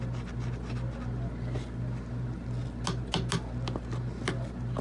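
Wooden craft stick working paint in a thin plastic cup and knocking against the cup: faint light ticks at first, then a few sharp clicks about three seconds in.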